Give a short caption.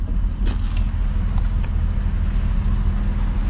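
2017 GMC Savana box truck engine running steadily at idle.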